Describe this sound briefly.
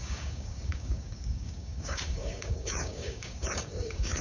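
Knife spine struck down a ferro rod several times to throw sparks onto tinder and light a campfire.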